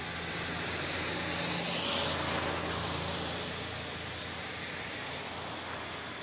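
Road traffic: a motor vehicle driving past on the paved road, its engine hum and tyre noise growing louder to a peak about two and a half seconds in, then fading away.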